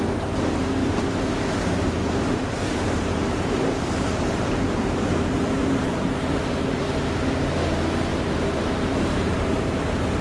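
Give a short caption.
Steady low engine hum from a boat under way, mixed with water rushing and wind buffeting the microphone.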